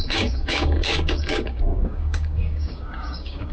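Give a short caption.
Metal engine parts being handled and refitted on a Lambretta gearbox.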